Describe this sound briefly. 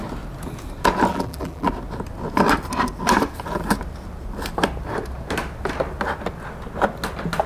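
Irregular clicks and knocks of hard plastic as the mopping water-tank module is worked into a Proscenic M7 Pro robot vacuum that won't go in easily.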